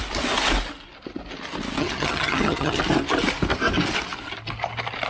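Cardboard box and plastic air-pillow packing rustling and scraping as parts are handled and lifted out by hand, in a run of short irregular scrapes and clicks.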